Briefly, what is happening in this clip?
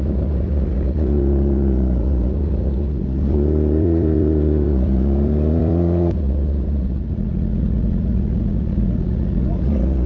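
Sport motorcycle engines revving up and down while riding, in several stretches cut together so that the sound changes abruptly a few times.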